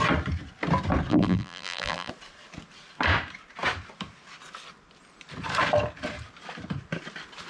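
Pieces of split firewood knocking and clattering against each other as they are picked up and set down by hand, in irregular bursts, with the sharpest knock about two and a half seconds in.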